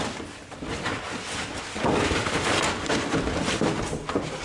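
Sheets of handmade paper rustling and shuffling as they are gathered up and packed away, with a few short, sharper crinkles.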